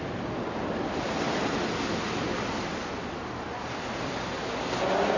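Rough sea and gale-force wind buffeting the microphone make a steady rushing noise that swells about one and a half seconds in. Near the end a low hum with several pitches begins to rise.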